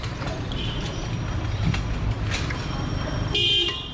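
A vehicle horn honks once, briefly, about three and a half seconds in, over a steady low rumble of street traffic.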